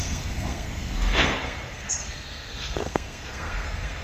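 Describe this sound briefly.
Outdoor ambience: a steady low rumble on the microphone, with a few faint, brief high chirps from small birds.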